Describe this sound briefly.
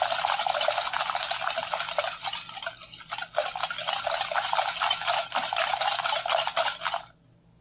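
Wire whisk beating eggs and sugar in a glass mixing bowl.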